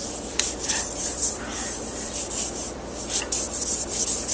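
A child's hand rubbing and wiping across chalk letters on a chalkboard, a soft, hissy rubbing.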